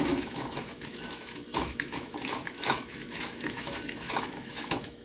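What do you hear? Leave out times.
Cut okra pods tossed by hand in a ceramic bowl to coat them in oil and garlic powder: a rustling shuffle with several knocks of the pods against the bowl.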